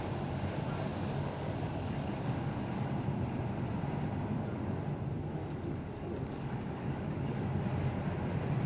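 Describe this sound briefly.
Steady rumble of a passenger train running at speed, heard from inside the carriage.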